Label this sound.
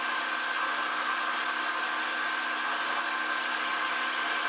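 lathe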